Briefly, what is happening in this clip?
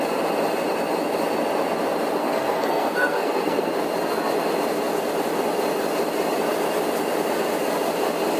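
Steam locomotive R707, a Victorian Railways R class 4-6-4, standing at the platform in steam. It gives a steady, loud hiss with a few steady tones running through it and no exhaust beat.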